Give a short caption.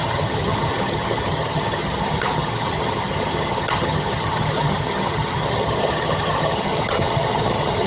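Computer mouse clicking.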